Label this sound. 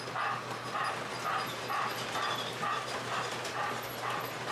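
model train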